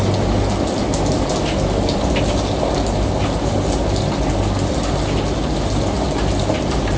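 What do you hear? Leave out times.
Washing machine running with a steady low drone, layered with the hiss and patter of rain and running water, with many small scattered drip ticks.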